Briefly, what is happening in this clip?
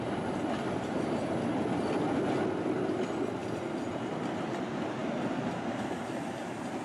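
MBTA commuter train passing close by.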